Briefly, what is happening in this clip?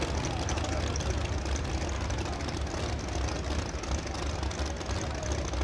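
Drag race cars' engines idling with a steady low rumble at the starting line, with crowd voices underneath.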